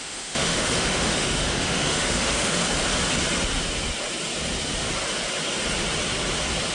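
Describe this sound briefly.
Strong hurricane wind rushing and buffeting the microphone.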